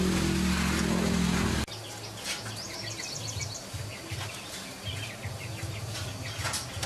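A steady low hum that cuts off about one and a half seconds in, followed by quiet outdoor ambience with birds chirping and light clicks of small metal engine parts being handled.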